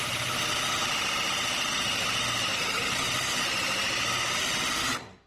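Cordless drill driving a large hole saw into a kitchen worktop: the motor runs steadily under load as the saw teeth cut, then stops abruptly a little over four and a half seconds in.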